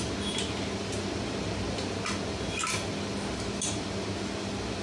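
A few short, sharp clicks and taps of small tools and a desoldered MOSFET being handled against a TV power-supply circuit board, over a steady low hum.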